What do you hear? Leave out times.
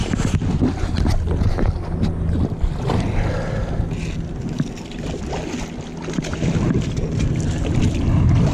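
Wind rumbling on a body-worn camera's microphone.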